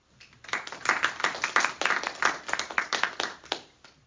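Audience applauding, with a dense run of hand claps that starts about half a second in and dies away shortly before the end.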